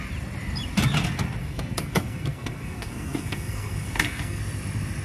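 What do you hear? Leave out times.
Metal hand trolley carrying a steel trunk, rolling and rattling with scattered sharp metal knocks and creaks over a steady low rumble.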